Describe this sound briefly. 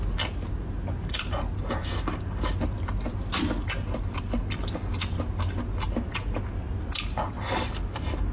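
A person chewing and smacking on braised pork trotter and rice close to the microphone: a run of irregular short clicks and smacks over a low steady hum.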